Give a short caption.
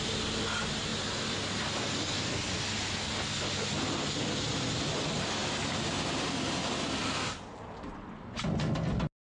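Jet wash lance spraying high-pressure water onto a motorcycle: a steady, loud hiss with a low hum underneath.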